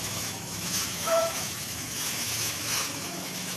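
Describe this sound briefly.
A bare hand kneading and squishing chicken pieces in a thick, sticky flour batter, giving irregular wet squelches and slaps.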